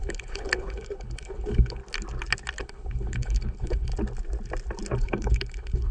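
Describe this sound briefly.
Underwater ambience picked up by a submerged camera: a muffled, steady low rumble of moving water with a constant scatter of small clicks and crackles.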